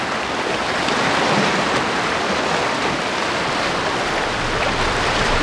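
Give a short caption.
Surf washing on a sandy shore: a steady noise of waves that fades in after a moment of silence.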